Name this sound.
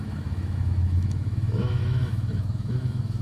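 engine crankcase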